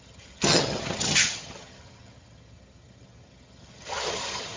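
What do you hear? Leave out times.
A karate gi swishing and snapping with the performer's strikes and blocks, in about nine irregular bursts.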